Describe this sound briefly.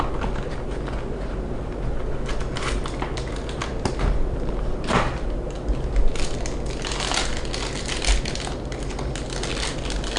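Hands opening a trading-card box and the foil pack inside it.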